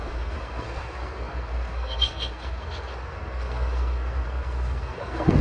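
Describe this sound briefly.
River current rushing steadily.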